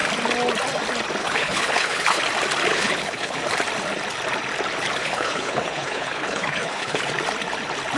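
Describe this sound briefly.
Shallow rocky stream running steadily.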